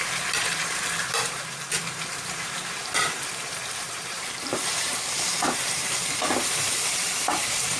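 Pieces of brain frying in a spicy tomato-onion masala in a kadai, sizzling steadily, while a wooden spatula stirs them and knocks against the pan about eight times.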